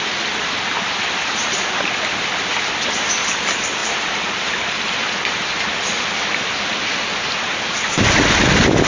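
Steady outdoor rushing hiss with a few faint ticks. About seven and a half seconds in it cuts suddenly to much louder, gusting low rumble of wind buffeting the microphone.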